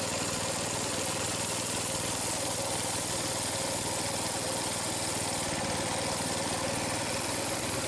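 Coleman BT200X mini bike's 196cc single-cylinder four-stroke engine running steadily as the bike rolls along a dirt trail, holding an even pitch.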